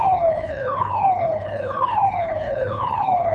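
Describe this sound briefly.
Building emergency evacuation alarm sounding.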